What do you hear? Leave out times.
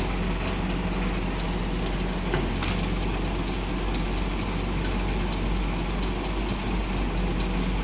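Heavy truck engine idling steadily.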